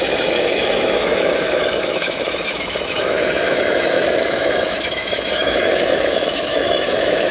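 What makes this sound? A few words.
engine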